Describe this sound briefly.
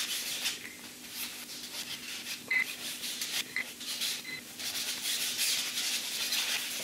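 Paintbrush bristles scrubbing across a canvas in long sweeping strokes.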